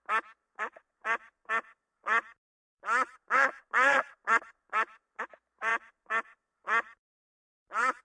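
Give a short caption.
A duck quacking in repeated runs.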